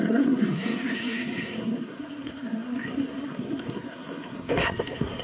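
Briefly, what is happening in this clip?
Scuba diver breathing through a regulator underwater.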